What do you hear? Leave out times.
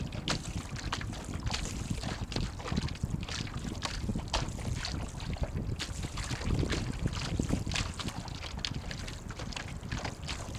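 Water slapping and splashing against the hull of a small sailboat under way, in many short irregular slaps.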